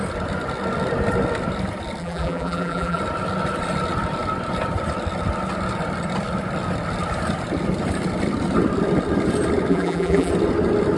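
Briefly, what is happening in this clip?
Engine of a small road vehicle running steadily while driving.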